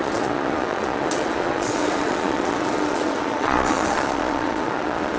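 Heavy face lathe running: a steady machine hum with a constant tone, broken by two sharp knocks, the first about three and a half seconds in and the second about two seconds later.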